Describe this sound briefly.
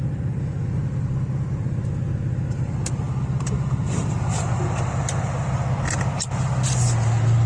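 Nissan 350Z's 3.5-litre V6 running at low revs, heard from inside the cabin.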